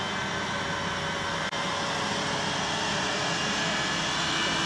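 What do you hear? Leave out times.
A vehicle winch whining steadily under heavy load together with a Mitsubishi Pajero's running engine, as the winch hauls the SUV and its camper trailer uphill.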